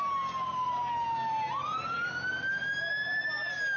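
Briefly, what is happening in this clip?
Fire engine siren wailing.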